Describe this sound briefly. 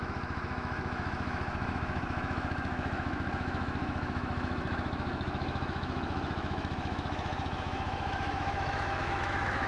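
Single-cylinder diesel engine of a two-wheel power tiller running steadily as it churns through paddy-field mud.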